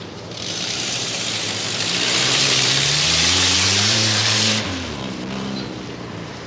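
Land Rover Series off-roader's engine accelerating away, its pitch climbing and then dropping as it drives close past, under a loud steady hiss that cuts off suddenly about four and a half seconds in.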